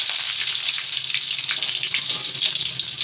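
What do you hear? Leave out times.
Fresh curry leaves frying in hot oil, held in a wire-mesh frying spoon.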